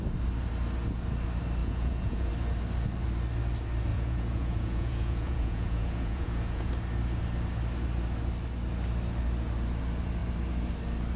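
Steady low machinery hum with a few even low pitched lines, the drone of running air-conditioning plant: fans and compressors.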